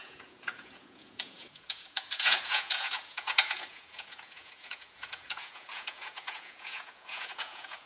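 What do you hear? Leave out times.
Hand tools on the bolts of an automatic transmission's valve body: scattered metal clinks and short runs of quick clicking as the bolts are run in.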